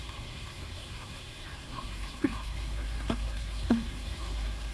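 Water running steadily in a darkroom sink while liquid is poured into a graduated cylinder, with a few light knocks of labware on the tray about two, three and three and a half seconds in.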